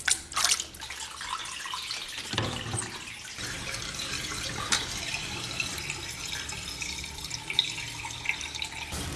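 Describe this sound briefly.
Water from a handheld shower sprayer hissing and splashing onto a cat's wet fur in a plastic tub.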